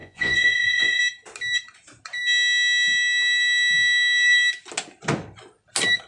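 Multimeter continuity beeper sounding a steady high beep in on-off stretches as the test probes touch the compression driver's voice coil terminals, showing that the resoldered coil lead is connected. The longest beep lasts about two and a half seconds. In the second half come a few clicks of the probes being handled and two brief chirps of the beep.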